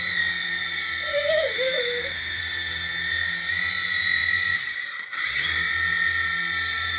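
Small electric motor and rotor of a toy helicopter running with a steady high whine. It starts suddenly, cuts out for a moment about five seconds in, then starts again.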